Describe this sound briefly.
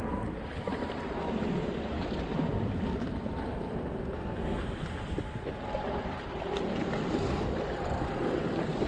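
Wind buffeting the microphone and water lapping around a small boat on open water, a steady noisy rush throughout.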